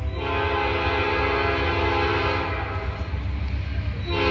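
Locomotive horn on an approaching train: one long blast of about two and a half seconds, then a second blast starting near the end, over a steady low rumble.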